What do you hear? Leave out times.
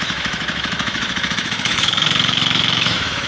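Small single-cylinder 3 hp Briggs & Stratton engine on a mini bike.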